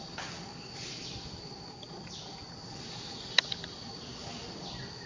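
Outdoor ambience with a steady high-pitched insect drone, one sharp click a little under three and a half seconds in, and a few faint short chirps near the end.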